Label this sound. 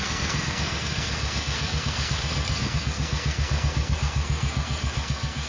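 power trowel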